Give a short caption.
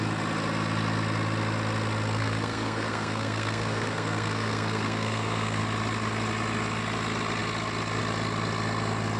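Massey Ferguson tractor's diesel engine running steadily while hauling a loaded double trolley.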